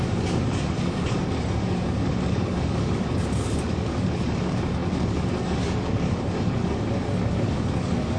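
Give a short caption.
Cummins ISL9 diesel engine of a NABI transit bus heard from inside the cabin while driving.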